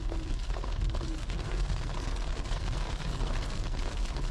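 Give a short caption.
Small hail pellets, about the size of BBs, pelting the car's windshield and body as a dense, steady patter, heard from inside the cabin over a low road rumble.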